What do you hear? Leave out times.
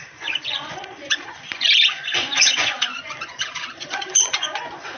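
Pet budgerigars chirping in short, scattered calls.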